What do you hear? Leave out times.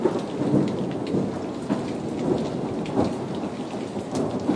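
Steady rain with a low rumble of thunder.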